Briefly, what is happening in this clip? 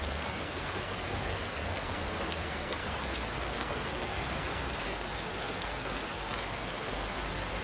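Steady rainfall: an even hiss with faint scattered drop ticks.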